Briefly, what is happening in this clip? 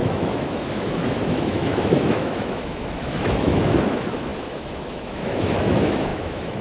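Ocean-wave ambience.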